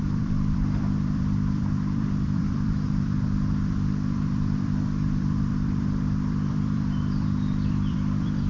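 Boat motor running steadily at low speed: an even, low hum that holds one pitch throughout.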